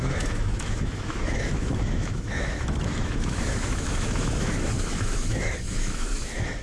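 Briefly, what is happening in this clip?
Mountain bike riding down a dirt trail: steady wind rush on the microphone over the rumble and rattle of tyres and bike on the dirt, with sharp knocks from bumps and roots.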